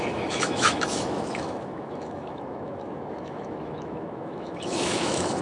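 Small waves washing and gurgling against jetty rocks, with a louder wash about five seconds in.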